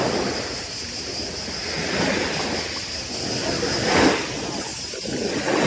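Small sea waves washing onto a beach, the wash swelling and easing about every two seconds.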